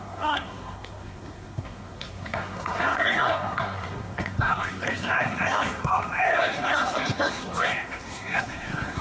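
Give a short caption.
Football players calling and shouting to one another during play, with a few sharp thuds of the ball being kicked.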